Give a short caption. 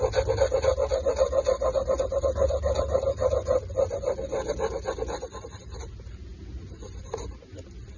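Pencil shading on paper.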